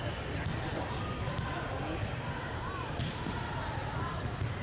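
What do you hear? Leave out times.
Busy multi-court volleyball hall: a constant din of many voices with scattered ball hits and bounces.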